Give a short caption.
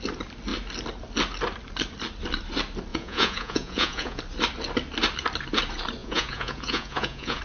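Close-miked eating of a pork shashlik rolled in flatbread.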